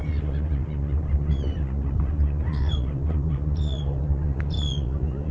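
Waterbirds on a lake calling: three short, high calls about a second apart, with fainter chirps before them, over a steady low rumble.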